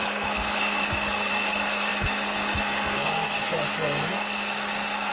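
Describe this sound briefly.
Hot-air popcorn popper running with a steady fan-motor whine and rush of air as coffee beans tumble in its roasting chamber, the roast about two minutes in and nearing first crack.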